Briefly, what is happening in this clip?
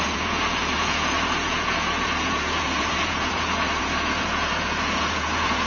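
Deutz D4006 tractor's air-cooled three-cylinder diesel running steadily under load, driving a PTO flail mulcher with shovel flails that spins through brush and undergrowth.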